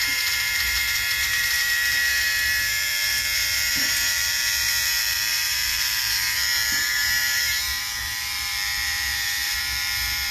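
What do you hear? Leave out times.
Cordless electric hair trimmer buzzing steadily while it edges the beard line along a man's cheek.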